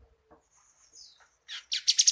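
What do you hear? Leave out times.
Grey-headed canary-flycatcher singing.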